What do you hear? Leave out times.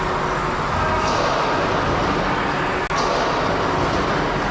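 Ice hockey rink ambience during play: a steady din of skates on the ice and arena noise, with a few sharp clacks.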